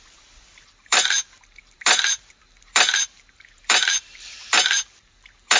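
A loud half-second burst of noise, then a knife and fork clinking together about once a second, six short metallic strikes each with a brief ring.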